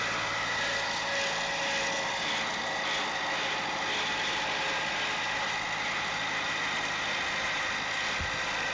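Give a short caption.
Ford farm tractor engine running steadily as the tractor rears its front wheels off the ground.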